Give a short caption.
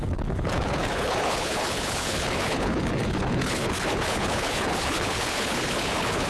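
Loud, steady wind rush buffeting the microphone of a phone carried on a moving motorbike, with road and vehicle noise mixed in.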